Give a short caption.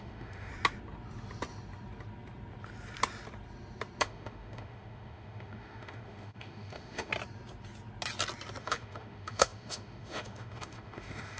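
Plastic clicks and light rubbing from a portable CD player being handled, its lid opened and closed. Sharp clicks are scattered throughout.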